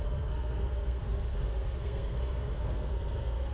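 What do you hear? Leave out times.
Steady, loud rumble of wind and road noise on the microphone while riding.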